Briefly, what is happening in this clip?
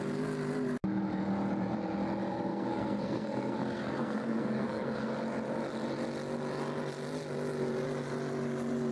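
Vintage racing hydroplane's big-block engine with open exhaust, running hard at speed as a loud, steady drone whose pitch wavers slightly.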